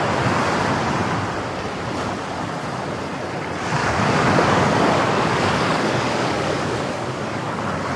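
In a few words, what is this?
wind and surf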